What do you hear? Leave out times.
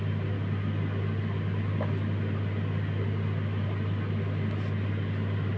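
A steady low electrical hum with a faint even hiss, unchanging in pitch and level throughout, with no rhythmic stitching clatter.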